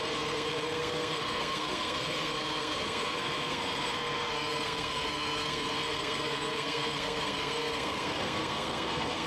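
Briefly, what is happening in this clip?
An octocopter's eight electric motors and propellers whining steadily in flight, heard close up: a dense, unchanging drone with several held pitches, plus a thin steady high tone above it.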